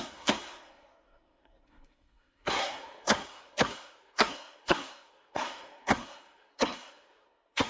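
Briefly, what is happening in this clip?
Glock 17 9mm pistol fired in a long string of about two dozen shots. A quick pair comes first.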